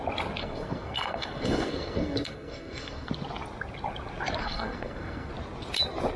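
Water splashing and dripping in small scattered bursts, with light clicks and knocks, the loudest a sharp click about five and a half seconds in.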